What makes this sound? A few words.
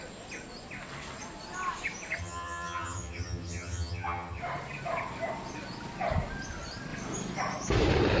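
gunshot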